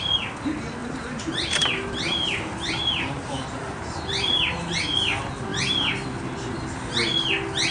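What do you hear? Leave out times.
Pet cockatiels calling: short, loud, whistled calls that each sweep up and drop back down, in runs of two to four with short pauses between. Behind them is a steady hiss of rain.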